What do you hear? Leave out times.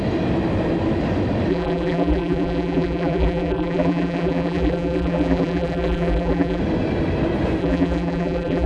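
BNSF freight train's cars rolling steadily past at a grade crossing: a loud, continuous rumble and wheel-on-rail noise with a steady hum running through it.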